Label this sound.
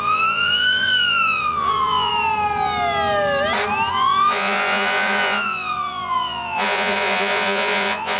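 fire truck siren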